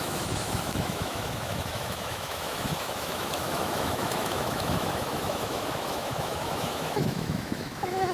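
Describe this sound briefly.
Sea surf breaking and washing up onto a sandy beach in a steady rush.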